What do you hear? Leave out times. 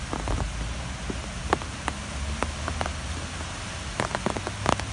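Heavy rain falling, with many sharp individual drop strikes over a steady low rumble.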